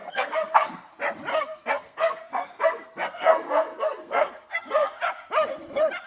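Dogs barking in a fast, unbroken run, about three barks a second, sometimes overlapping.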